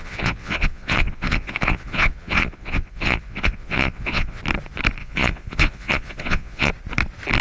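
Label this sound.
footsteps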